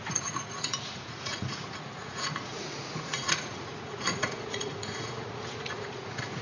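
Wiring harness being pushed into a handlebar tube while the slack is pulled through: faint rustling with scattered light clicks and scrapes of wires and pins against the bar.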